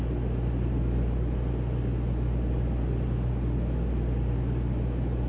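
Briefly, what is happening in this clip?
Steady low machine hum with a constant rumbly haze and no change in level: background equipment or ventilation running.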